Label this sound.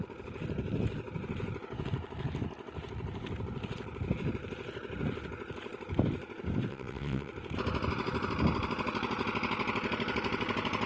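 engine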